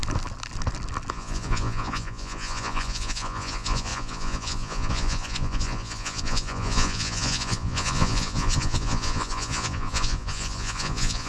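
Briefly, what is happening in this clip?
Skis sliding and scraping over snow on a downhill run, with wind rushing over the camera's microphone.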